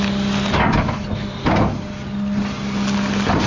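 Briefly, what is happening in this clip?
Rear-loader garbage truck's diesel engine running at a steady raised speed.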